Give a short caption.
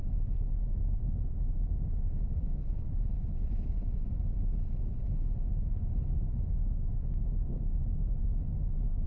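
Loud, steady low rumble of a moving road vehicle: engine and road noise heard from inside the vehicle.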